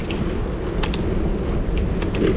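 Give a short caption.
City street noise heard from a moving bicycle: motor traffic and a steady low rumble of road and air noise.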